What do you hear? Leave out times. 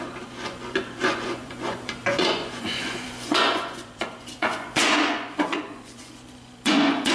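Irregular hammer blows, a dozen or more, knocking a transmission bellhousing into place against a diesel engine. Each hit rings briefly, and some come in quick pairs.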